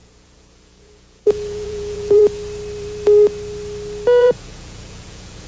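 Countdown leader tones: after a near-silent start, a steady low tone comes in about a second in. Three louder beeps sound over it a second apart, the last one higher in pitch. The tone stops with the last beep, leaving a faint hiss.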